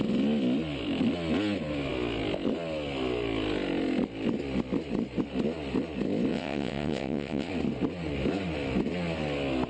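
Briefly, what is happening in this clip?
Yamaha dirt bike engine being ridden off-road, revving up and down continuously with the throttle.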